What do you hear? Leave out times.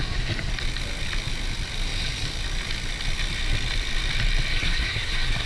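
Hope Pro 4 rear hub's freehub buzzing steadily as the mountain bike coasts, over the rumble of tyres rolling on a gravel path.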